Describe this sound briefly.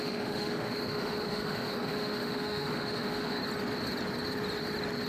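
Insects chirring steadily and continuously on a night, in a fast, high-pitched even pulse.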